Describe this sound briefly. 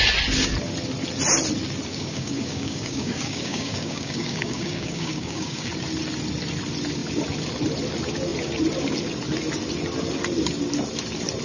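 Peeled cassava pieces frying in hot oil in a small pot: a steady bubbling sizzle.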